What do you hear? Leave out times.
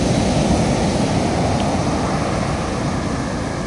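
Large ocean surf breaking and washing up a sandy beach: a continuous rushing roar that swells and eases as successive waves come in.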